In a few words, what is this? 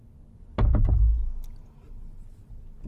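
utensils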